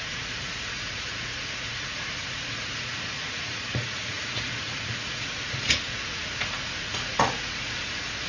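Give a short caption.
Mushrooms sizzling as they sauté in oil in a pan: a steady hiss. About eight sharp clinks of a utensil against the pan are scattered through it.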